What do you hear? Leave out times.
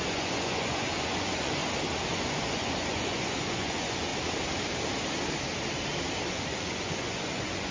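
Steady rushing background noise.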